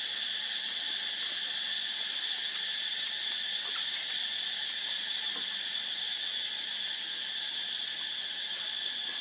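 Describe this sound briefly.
Steady insect chorus, a shrill unbroken drone without pauses.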